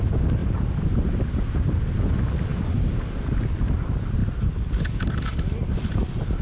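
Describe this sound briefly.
Wind rushing over the camera microphone during a tandem paraglider flight.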